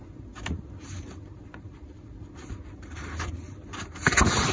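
Rotary hammer repair parts being handled by hand: a few faint clicks, then louder scraping and rattling about four seconds in.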